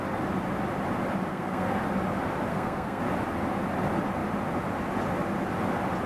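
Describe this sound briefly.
Loud steady rushing noise of a commercial kitchen gas range, its burner running under a large steaming stockpot of soup.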